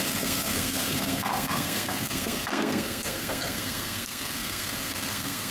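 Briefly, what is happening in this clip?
Potato and onion pieces sizzling in a frying pan, stirred with a utensil that scrapes and knocks against the pan.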